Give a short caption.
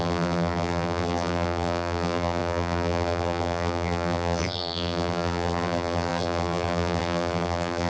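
Shallow forest creek flowing with a steady rush of water.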